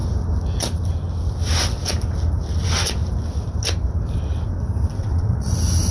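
Small firecrackers going off one after another: four sharp cracks about a second apart, the first the loudest, with softer pops between them. A steady hiss starts near the end.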